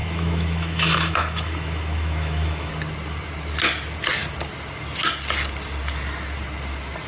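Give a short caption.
Chef's knife slicing a red bell pepper on a plastic cutting board.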